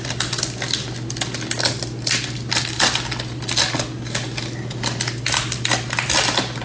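Foil wrapper of a Bowman baseball card pack being torn open and crinkled by hand: a run of crisp crackles and rips, busiest about two seconds in and again near the end.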